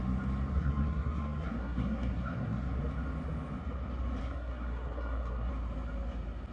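Distant diesel-hydraulic DB Gravita locomotive hauling a freight train past: a low engine drone over the rumble of the wagons. The engine note fades out about halfway through, and the train's rumble slowly dies away as it pulls off.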